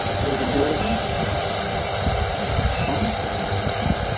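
DJI Matrice 600 hexacopter hovering: its rotors give a steady whine with several held tones.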